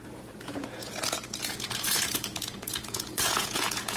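Foil wrapper of a Topps baseball card pack crinkling as it is torn open by hand, with the loudest rips about three and a half seconds in and at the end.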